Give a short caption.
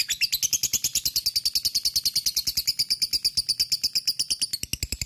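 Peach-faced lovebird singing its long 'ngekek' trill, a loud chatter of very fast repeated notes.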